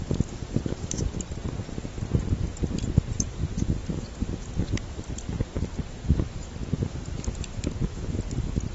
Soundscapes > Nature
Field recording of a dying campfire's embers with wind, plane, and vehicle noises in the background.